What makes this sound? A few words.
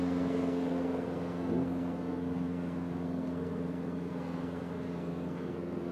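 boat engine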